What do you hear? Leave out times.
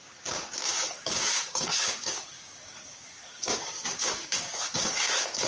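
Handling noises: rustling, scraping and a few light knocks as a pot of wheat flour and utensils are worked by hand.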